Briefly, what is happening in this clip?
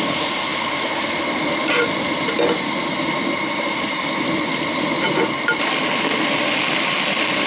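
Food sizzling in butter in a frying pan, a steady frying hiss with occasional taps of a cooking utensil.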